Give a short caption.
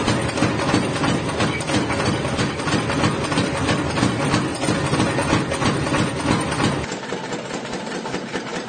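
Mechanical blacksmith's power hammer pounding a red-hot ship's valve on its anvil in rapid, steady blows, flattening the steel.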